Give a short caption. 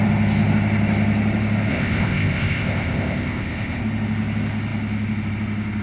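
Box truck's engine running steadily at low revs as the truck drives slowly away up a grassy slope, its low hum fading gradually.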